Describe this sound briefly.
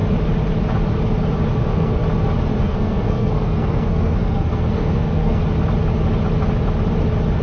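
Semi truck under way: a steady, unchanging engine drone with road noise.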